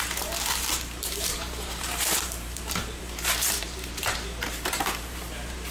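Foil-wrapped Donruss football card packs being pulled from a hobby box and set down in stacks: irregular light clicks and crinkles, over a steady low hum.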